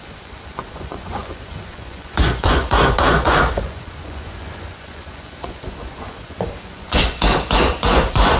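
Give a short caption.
Ratchet wrench tightening bolts through a wooden swing frame.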